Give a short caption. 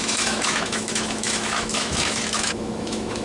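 Foil and plastic wrapping crinkling in quick, irregular crackles as it is pulled off a rolled pie crust.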